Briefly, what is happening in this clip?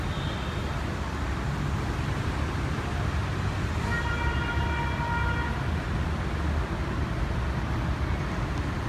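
Steady low vehicle rumble.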